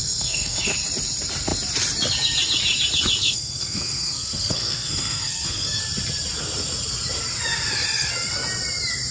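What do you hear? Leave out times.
Steady insect chorus, a continuous high buzz, with a few bird calls scattered through.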